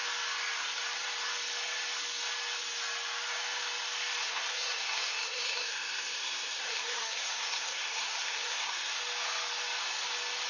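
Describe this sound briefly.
Craftsman 3x21-inch electric belt sander running steadily with a whine and hiss as it sands wooden slats.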